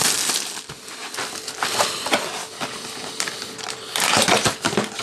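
Plastic shrink wrap crinkling and crackling as it is stripped from a cardboard booster box, with the box handled. A louder cluster of crinkles and knocks comes about four seconds in.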